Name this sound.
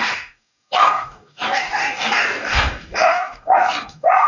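dog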